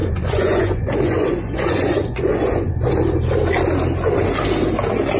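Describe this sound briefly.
Cow being milked by hand.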